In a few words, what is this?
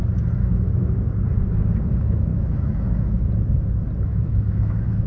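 boat motor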